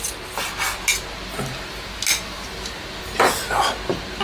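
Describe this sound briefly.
Metal tongs and a kitchen knife clinking and tapping on a wooden cutting board: a scatter of separate sharp clicks.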